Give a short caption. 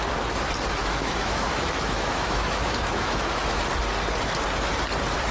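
Steady rain falling on wet, muddy ground and puddles, a constant hiss dotted with scattered sharper ticks of single drops.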